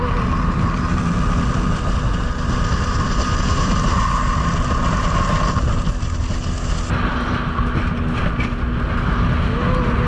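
Mercury Optimax outboard motor running at speed, driving an aluminum fishing boat across choppy water: a steady engine whine over a heavy rush of wind and water.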